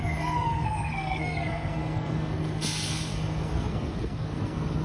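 Emergency vehicle siren: it jumps up and glides slowly down in pitch, twice, then stops about two seconds in. Under it runs a steady low engine drone, and about three seconds in there is a short, loud hiss.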